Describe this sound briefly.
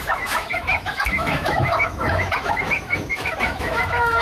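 Chickens clucking and calling continuously, with scattered sharp clicks.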